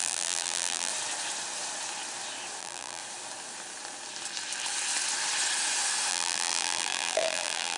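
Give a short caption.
Hot caramelized sugar in an aluminium saucepan hissing and sizzling as water is poured into it a little at a time: the water flashes to steam on contact, turning the caramel into a liquid syrup.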